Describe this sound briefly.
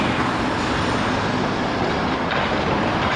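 Street traffic with an articulated lorry driving past: a steady rumble and hiss.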